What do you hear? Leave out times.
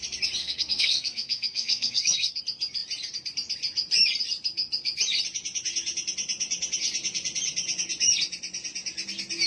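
Lovebird chattering in long, rapid, shrill trills, with a few short breaks, a 'pancingan' lure call played to rouse a male lovebird into breeding condition.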